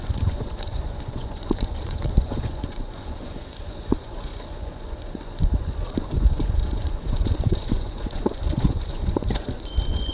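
Wind buffeting a handlebar-mounted action camera on a moving road bike, with low tyre rumble and irregular rattles and knocks from the bike over the road surface. A short high steady tone sounds briefly near the end.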